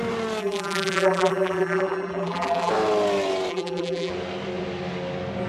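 Turbocharged TCR touring-car engine slowing down, its pitch falling in two long sweeps before holding steady near the end.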